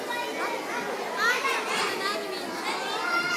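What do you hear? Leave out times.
A group of young children chattering and calling out together.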